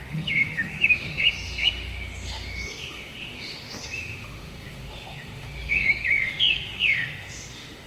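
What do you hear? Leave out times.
Runs of short, high-pitched chirping calls, several in quick succession, in three bunches separated by quieter stretches.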